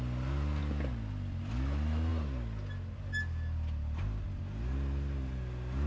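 Can-Am X3 Turbo side-by-side's turbocharged three-cylinder engine revving up and down in repeated throttle bursts as it climbs a rocky obstacle line. A louder rush of noise comes near the end.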